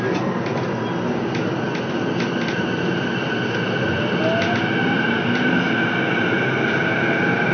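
E233-series electric train heard from inside a motor car: steady running noise under the inverter and traction-motor whine, with tones slowly rising in pitch as the train picks up speed and scattered sharp clicks from the running gear.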